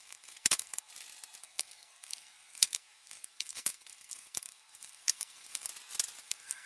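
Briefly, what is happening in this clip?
Masking tape pulled off the roll and torn into strips: a run of sharp, irregular crackles and snaps.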